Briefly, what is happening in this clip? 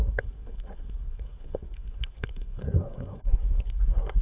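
Muffled underwater sound picked up by a submerged camera: a steady low rumble of moving water, with scattered knocks.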